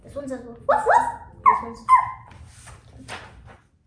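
A girl's voice imitating a small dog barking: four short yapping 'arf's in two quick pairs.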